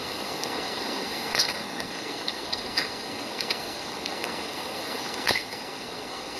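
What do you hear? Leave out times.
A hatchet splitting dry deadwood into kindling.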